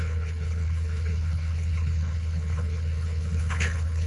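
Hitachi ZaXis 48U mini excavator's diesel engine running steadily under digging work, a low even hum. A short click sounds just after the start and another near the end.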